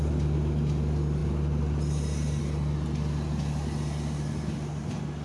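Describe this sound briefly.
Passenger train passing close by at speed.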